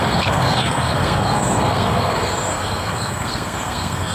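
Outdoor summer ambience: insects droning with a steady high-pitched whine and a rapid pulsing trill beneath it, a few faint chirps over them, and a low steady background rumble.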